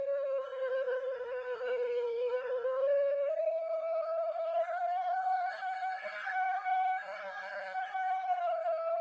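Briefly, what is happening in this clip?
Sterling M-10 electromechanical outdoor warning siren sounding a short attack signal.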